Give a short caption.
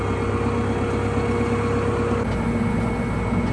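Massey Ferguson 5S.145 tractor's diesel engine idling steadily.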